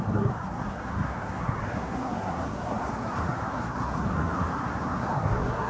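Wind blowing across the microphone in open desert: a steady rushing rumble.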